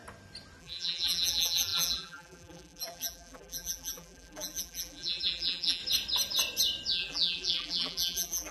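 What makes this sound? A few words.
canary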